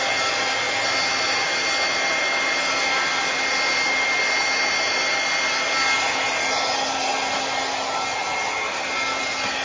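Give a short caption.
Handheld hair dryer running on low, a steady rush of air with a faint whine, used to blow wet acrylic paint across a canvas in a Dutch pour.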